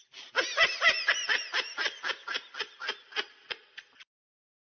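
A person's high-pitched laugh: it starts again about half a second in, with rapid 'ha' pulses that slow and fade away, stopping about four seconds in.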